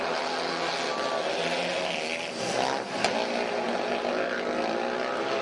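Three speedway bikes racing together, their 500cc single-cylinder methanol engines running hard at high revs, the pitch rising and falling as they go through the bends and down the straights. A single sharp click about three seconds in.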